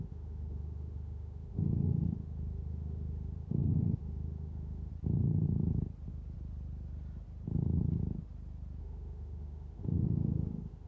Soundscapes > Other
Cat purring under blanket
My cat purring loudly whilst kneading hidden under a blanket. There's also a moment near the end where she's sniffing something whilst purring. Did some minor cleanup to remove shuffling noises caused by moving the phone around.
purring, purr, domestic, cat